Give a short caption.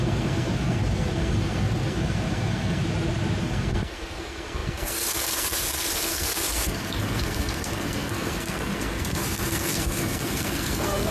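A pot of soup bubbling at the boil with a low steady rumble.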